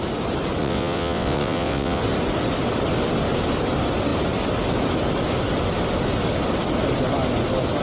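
A fast-flowing, muddy river rushing over boulders and small rapids: a steady, even rush of water.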